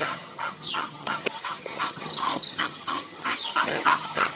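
English bull terrier panting rapidly and heavily, about three to four short breaths a second, with a few light clicks.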